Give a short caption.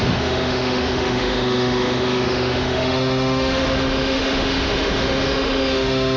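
Brushless outrunner motor and 13x4 propeller of a foam aerobatic RC plane, heard from an onboard camera, running at a steady throttle with a constant droning whine whose pitch sags slightly.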